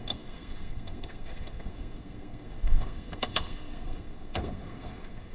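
Light, scattered clicks and knocks of a metal sway bar quick-disconnect end link being handled and slid onto its mounting pin with a rubber spacer, with one duller thump about three seconds in.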